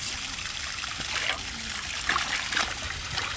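Water trickling and splashing as a whole duck is rinsed clean, with a few sharper splashes in the second half.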